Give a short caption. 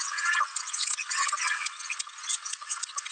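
Plastic orchid pots handled while a soldering iron melts holes in them: many small sharp clicks and crackles, with brief snatches of a thin, high-pitched voice. The sound is tinny, with no low end at all.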